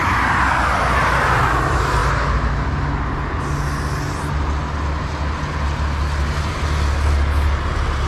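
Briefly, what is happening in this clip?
Aerosol spray-paint can hissing in a series of short bursts as a black outline is sprayed onto a wall, over a steady rumble of road traffic.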